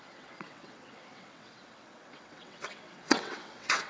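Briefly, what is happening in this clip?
Sharp knocks of tennis balls, racket hits and bounces on the court.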